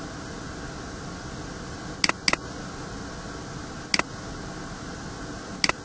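Computer mouse button clicks over a faint steady hiss: a double-click about two seconds in, a single click, then another double-click near the end.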